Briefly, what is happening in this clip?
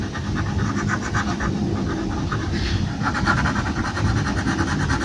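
Pencil scratching on paper in rapid back-and-forth shading strokes, in stretches with short pauses, over a steady low background rumble.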